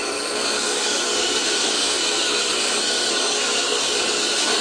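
Steady whirring hum of machinery in a Dover hydraulic elevator's machine room, heard through a wall vent grille: an even rush with a constant hum beneath it.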